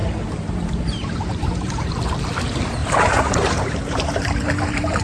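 Mackerel splashing at the surface as they are reeled in on a fishing rod, a short splashy burst about three seconds in, over a steady low rumble of wind or water.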